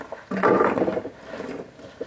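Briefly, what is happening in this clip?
Chopped apple pieces tumbling from a bowl into a metal cake pan.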